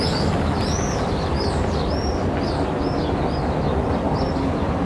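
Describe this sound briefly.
Small birds chirping, a quick run of short high-pitched chirps, over a steady low rumble of background noise.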